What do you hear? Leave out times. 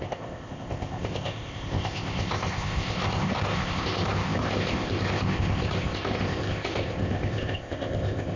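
JR Shikoku 2700 series diesel limited express train passing at speed.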